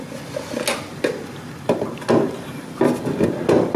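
Handling noise from a metal Addac adding machine being turned over and held upright: a scattered series of sharp clicks and light knocks from its casing and legs.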